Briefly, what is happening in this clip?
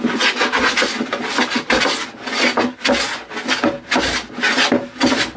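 A No. 4 hand plane with a freshly sharpened blade shaving a maple, cherry and walnut tabletop in repeated short scraping strokes, flattening its surface.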